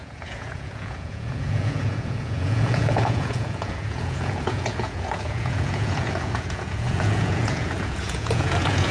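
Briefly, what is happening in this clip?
2021 Toyota Tacoma TRD Off-Road's engine running low as the truck crawls over rocks, the rumble swelling and easing with the throttle, with now and then a sharp click or crack of rock under the tyres.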